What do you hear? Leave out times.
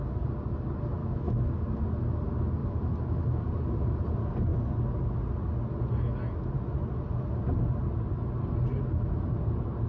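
Car interior road noise at highway speed of about 100 km/h: a steady low rumble, with a few faint light clicks and rattles scattered through.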